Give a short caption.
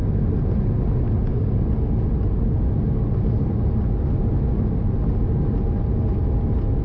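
Airbus A380 cabin noise during the landing rollout: a loud, steady low rumble of the engines, rushing air and wheels on the runway.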